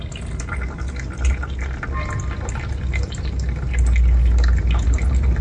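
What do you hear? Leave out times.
Thin stream of distilled flush water trickling and dripping from a car radiator's drain into a plastic tub; the water now runs clear, the sign that the radiator has been flushed clean.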